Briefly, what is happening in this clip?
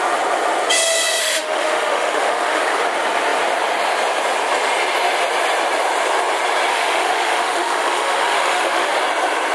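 Coaches of a passenger train hauled by a ChS7 electric locomotive rolling past, a loud steady rumble with the clickety-clack of wheels over rail joints.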